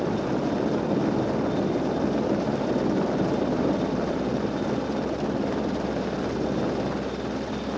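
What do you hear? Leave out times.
Large five-bladed military helicopter hovering close by: steady rotor and turbine noise that swells and eases slowly, with a faint high whine above it.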